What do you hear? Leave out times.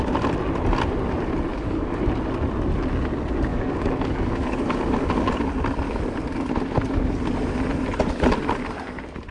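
Cube Stereo Hybrid 160 e-mountain bike rolling fast down a dirt trail.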